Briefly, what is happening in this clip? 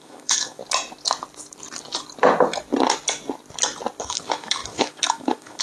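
Close-up chewing and crunching of chicken feet: a steady run of sharp, irregular crunches as the skin and cartilage are bitten and chewed, with a few louder crunches now and then.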